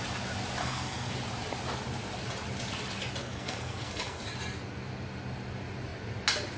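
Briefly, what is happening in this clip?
Beef broth pouring in a steady stream from a large aluminium pot into a pot of rice, splashing as it fills, over a steady low hum.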